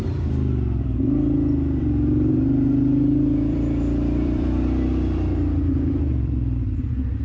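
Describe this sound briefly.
Off-road vehicle's engine running steadily under load, revs rising and falling with the throttle, with a few brief drops in revs.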